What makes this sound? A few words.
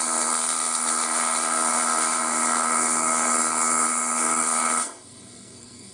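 TIG welder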